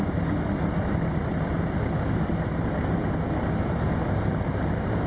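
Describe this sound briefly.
Offshore racing powerboat running at speed alongside a chase boat: a loud, steady engine drone whose tones drift slightly in pitch, over the rush of water and wind.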